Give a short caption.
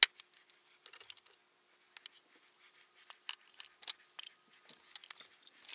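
Metal-and-glass clinks and knocks as a hand-held soft-plastic bait injector is filled from a glass measuring cup and handled at aluminium molds: scattered sharp clicks.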